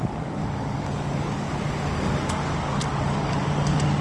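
Road traffic: a vehicle's engine hum swells and then eases off, with a few faint clicks on top.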